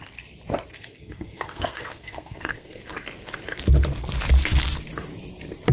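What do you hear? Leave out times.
Close-miked mouth sounds of sipping a drink through a straw and swallowing, with many small wet clicks.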